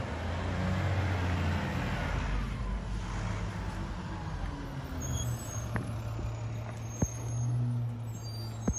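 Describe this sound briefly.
Diesel engine of a 2011 Republic Services rear-loading garbage truck driving past and pulling up to the curb.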